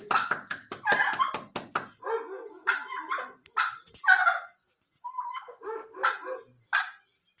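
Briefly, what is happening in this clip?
Short yelping animal calls in quick bursts, one after another.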